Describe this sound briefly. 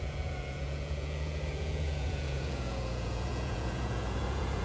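Diesel engines of two Kubota M6040SU tractors running under load in deep paddy mud.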